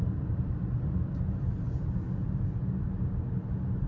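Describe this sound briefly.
Steady low road and engine rumble inside a moving car's cabin.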